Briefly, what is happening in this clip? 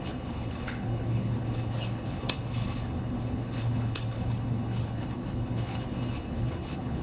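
Thin flatbread and plastic food-prep gloves rustling and crinkling as a shawarma wrap is folded by hand.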